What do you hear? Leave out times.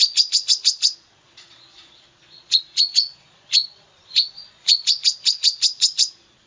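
Female brown-throated sunbird (kolibri kelapa) calling.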